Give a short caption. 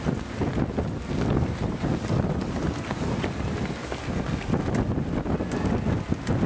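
Wind buffeting the camera microphone in a steady low rumble, with the footsteps of many runners passing close by on asphalt.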